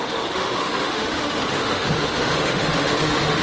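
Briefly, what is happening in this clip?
Mercedes-Benz 380 SL's V8 engine running at idle just after starting, growing gradually louder.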